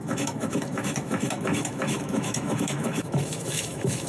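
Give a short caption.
Chef's knife slicing raw beef skirt steak thinly on a cutting board: a long run of quick, irregular light taps and clicks.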